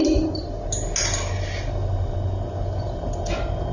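A few light clicks and taps of small plastic measuring spoons being handled over a steel cooking pot, the plainest about a second in, against quiet room tone.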